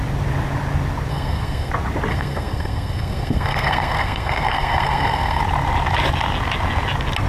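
Baitcasting reel (Shimano Antares DC) spool whirring as line pays out on a cast, for about three seconds from halfway through, over a steady low rumble. A single sharp click near the end.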